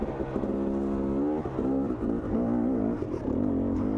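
2022 KTM 250 XC two-stroke dirt bike engine running under the rider on a trail. The pitch holds steady for the first second and a half, then drops and climbs again several times as the throttle is rolled off and on.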